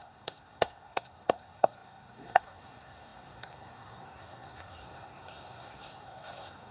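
Wooden pestle pounding in a wooden mortar: about seven sharp strikes at roughly three a second, stopping about two and a half seconds in.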